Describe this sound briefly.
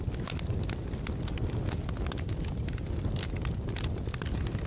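Wood fire burning with a steady low rumble and frequent sharp crackles and pops of the wood.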